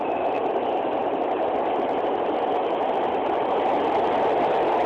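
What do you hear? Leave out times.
Broad Street Line subway car running through the tunnel, heard from inside the car: a loud, steady rumble of wheels on rails and car noise.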